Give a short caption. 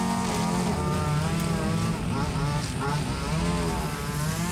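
Two-stroke string trimmer (weed eater) engine running, its pitch rising and falling as the throttle is worked while cutting weeds.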